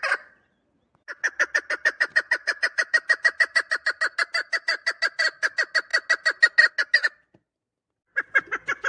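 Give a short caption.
Female chukar partridge calling.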